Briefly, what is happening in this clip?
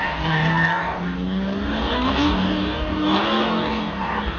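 A car drifting on asphalt.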